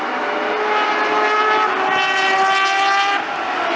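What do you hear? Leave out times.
Several race car engines running at high revs around the circuit, their pitch rising and falling as they pass.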